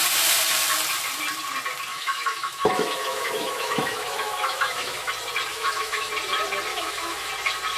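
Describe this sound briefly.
Water poured into a hot pan of sautéed ginger and tomato.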